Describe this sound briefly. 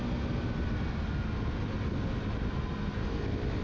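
Motorcycle engine running at road speed under heavy wind noise on the microphone.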